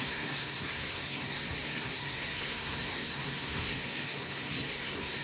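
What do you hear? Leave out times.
Water running steadily into a bath, with a faint steady hum beneath it.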